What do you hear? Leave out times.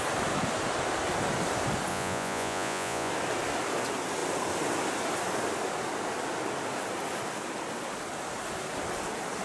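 Surf on a rocky shore mixed with wind through trees and grass.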